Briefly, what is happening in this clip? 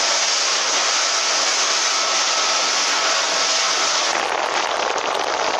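Small motorboat running fast over choppy water: a steady rush of wind and water along the hull over a low motor hum.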